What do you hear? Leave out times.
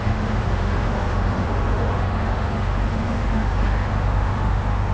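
Road traffic at a busy intersection.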